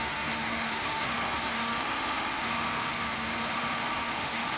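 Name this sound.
model engine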